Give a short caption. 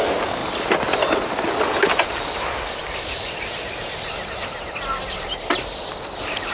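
Handling of a plastic camera-trap case.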